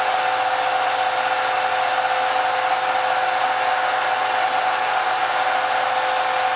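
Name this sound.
spindle moulder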